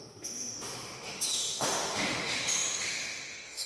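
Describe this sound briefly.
Badminton doubles rally: rackets striking the shuttlecock with sharp cracks.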